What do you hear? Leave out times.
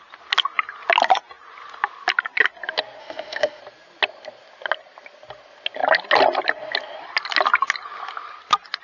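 Water splashing and sloshing close to the microphone in irregular strokes, as from someone swimming, with quieter lapping and gurgling between them.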